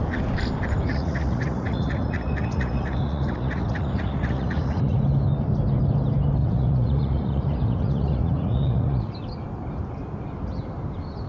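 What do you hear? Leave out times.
Birds calling and chirping over a steady background hiss.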